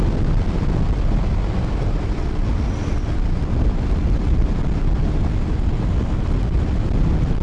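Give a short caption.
Kawasaki ZX-14R inline-four engine running under way at road speed, mixed with heavy wind rush over the microphone.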